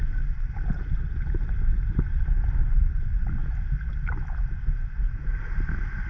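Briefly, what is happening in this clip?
Underwater sound picked up by a GoPro in its waterproof housing.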